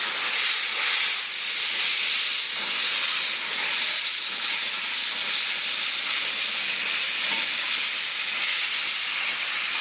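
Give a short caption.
Saxon IV K narrow-gauge steam locomotive starting away with its train, steam hissing loudly from its open cylinder drain cocks.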